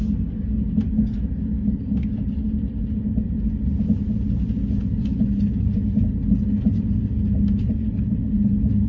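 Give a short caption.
Steady low rumble of a passenger train running at speed, heard from inside the carriage.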